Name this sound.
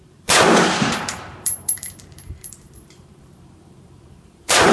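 rifle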